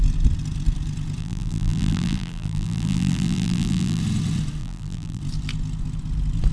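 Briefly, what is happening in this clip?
Moki 250 radial engine of a large model Yak-11 idling and being revved up and down again several times while the plane taxis on the grass.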